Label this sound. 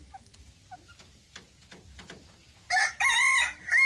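rooster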